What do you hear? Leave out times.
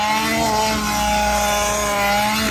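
Blackout Mods Spectre V2 gasser RC helicopter's two-stroke gas engine, on its regular muffler, running hard through aerobatics. Its note dips and climbs as the maneuvers load and unload the rotor.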